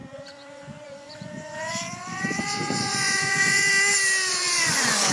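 The .21 nitro engine of an RD Logics RC buggy revving as the car drives, its high buzzing pitch climbing steadily for about four seconds. The pitch then drops away quickly, and the sound cuts off at the very end.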